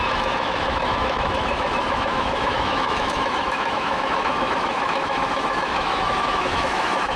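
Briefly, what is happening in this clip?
Bulldozer working: diesel engine running steadily, with the clank of steel tracks and a reversing alarm beeping in short spells a few times.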